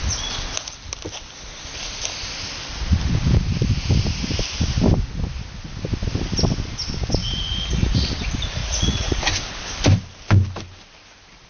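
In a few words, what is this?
footsteps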